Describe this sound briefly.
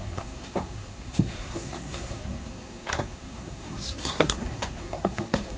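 Scattered soft clicks and rustles of a French bulldog and a Sphynx kitten play-wrestling on a carpet.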